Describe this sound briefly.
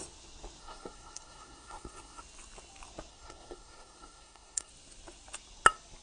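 Close-up eating sounds: chewing and crunching mouthfuls of stir-fried cured pork with pickled greens and bamboo shoots.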